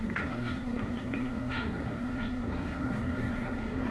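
Hands kneading soft biscuit dough in a plastic mixing bowl: a few faint soft squishes and a light tap about half a second in, over a steady low hum.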